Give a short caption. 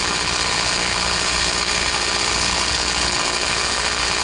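Steady electrical hum with hiss and no other sound: the noise floor of a silent film transfer, with no game sound.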